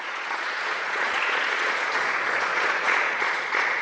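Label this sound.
applause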